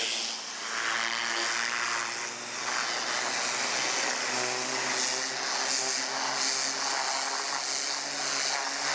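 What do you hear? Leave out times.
Easy-Kleen gas-powered hot-water pressure washer running with its high-pressure jet hissing against a steel excavator track.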